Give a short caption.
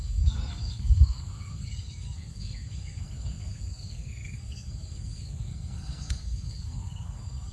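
Outdoor ambience: a steady high insect drone over a low rumble.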